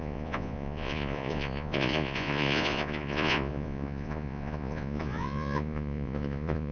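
Goats being hauled out of a crowded car: a burst of scuffling and rustling about a third of the way in, and a single goat bleat near the end. A steady low mechanical hum runs underneath.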